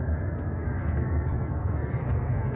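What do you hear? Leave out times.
Steady low rumble of a road vehicle driving, heard from inside its cabin.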